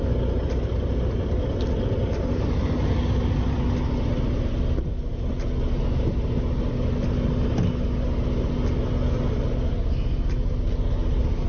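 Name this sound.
truck engine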